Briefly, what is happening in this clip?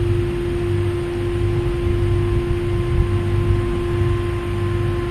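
Steady electrical machine hum from an idle automated sewing machine.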